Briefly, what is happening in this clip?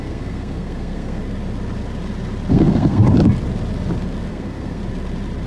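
Steady low hum inside a stopped car, with rain on the windows.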